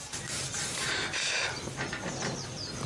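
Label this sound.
bird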